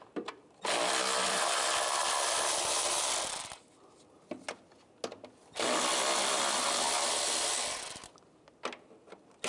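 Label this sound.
power tool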